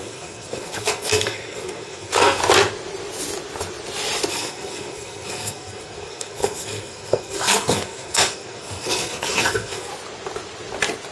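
Hands fitting the aluminium bottom cover back onto an Acer Iconia dual-screen laptop's underside and pressing it into place: scattered clicks and light taps, with a sharper double knock about two seconds in.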